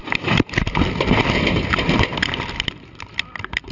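Crash impacts inside a vehicle cabin: a rapid jumble of knocks, cracks and rattles, loudest in the first second and thinning out and fading over about three seconds.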